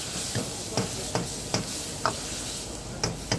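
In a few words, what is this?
wok stir-fry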